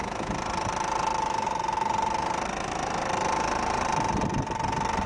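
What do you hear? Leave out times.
A first-generation Ford Focus engine running at idle.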